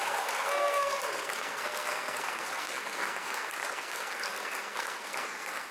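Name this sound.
static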